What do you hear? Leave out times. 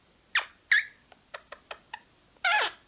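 Indian ringneck parrot making soft, sleepy chatter while dozing: a string of short squeaky chirps, some sliding down in pitch.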